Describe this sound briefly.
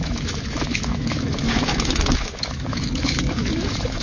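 Flock of pigeons feeding at a metal trough of mixed grain: rapid clicking pecks over a continuous low cooing.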